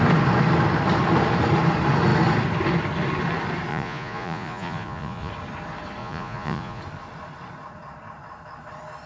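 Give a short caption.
Diesel engine of a Ford F-250 pickup running steadily.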